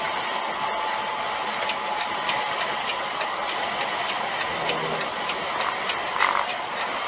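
Steady road and engine noise inside a semi-truck cab, with the turn signal clicking evenly, about three ticks a second, for several seconds as the truck moves over. A brief louder sound comes near the end.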